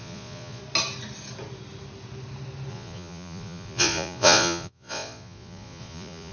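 Metal slotted spatula clinking and scraping against a steel frying pan of oil: a sharp clink about half a second in, then two louder scrapes about four seconds in, over a low steady hum.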